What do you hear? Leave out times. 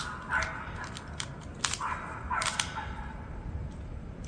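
Monster Go magnetic Pyraminx being turned by hand.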